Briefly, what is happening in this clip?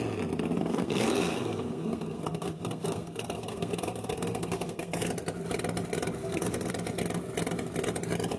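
Nitrous-equipped square-body Chevrolet Silverado drag truck's engine idling steadily.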